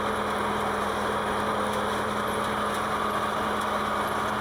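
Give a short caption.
Tractor diesel engine running steadily, heard close up from the tractor the camera is mounted on, with a constant low hum.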